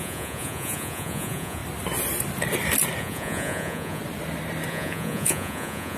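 Mostly quiet, with two short sharp clicks: a louder one about halfway through and a softer one near the end.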